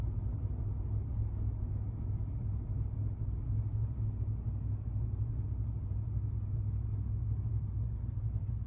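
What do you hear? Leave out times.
Big-block V8 of a 1970 Chevrolet Chevelle SS, heard from inside the cabin. It cruises at a steady low rumble.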